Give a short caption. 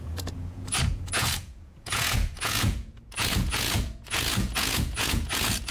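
Cordless power tool driving the steering-wheel hub's centre nut tight in about ten short bursts, several of them in quick pairs.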